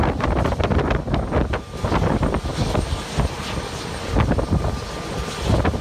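Gusty wind buffeting the microphone over the steady hum of jet engines from an airliner taxiing on the ramp, with a faint high whine in the middle.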